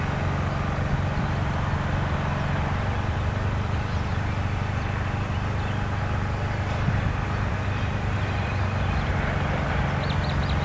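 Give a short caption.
EMD two-stroke diesel-electric locomotive engines running with a steady low drone.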